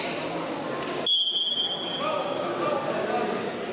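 A single high, steady signal tone a little over a second in, lasting under a second and fading out, marking the start of a wrestling bout. Hall chatter runs underneath.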